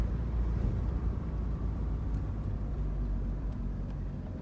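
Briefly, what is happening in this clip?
A car driving, its engine and tyre road noise heard from inside the cabin.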